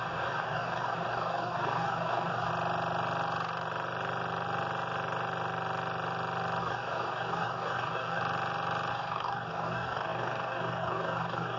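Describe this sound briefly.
Scroll saw running with a non-reverse tooth blade cutting through a thick block of cedar: a steady motor hum under the blade's continuous rasp, unchanging throughout.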